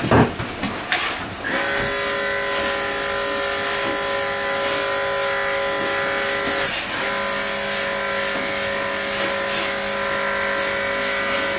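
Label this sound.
airbrush compressor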